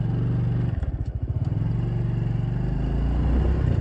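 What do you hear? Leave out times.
Motorcycle engine running steadily while riding.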